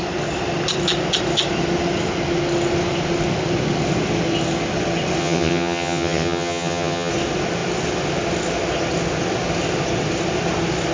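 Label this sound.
machine hum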